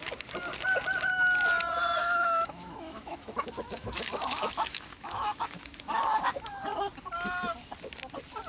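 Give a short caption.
A flock of mixed-breed chickens clucking steadily.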